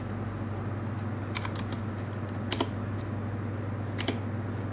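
Computer keyboard keystrokes, a few sparse clicks coming in short clusters of two or three, over a steady low hum.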